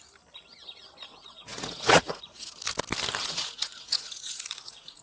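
Dry twigs and leaves rustling and crackling as they are handled, with a loud crunch about two seconds in.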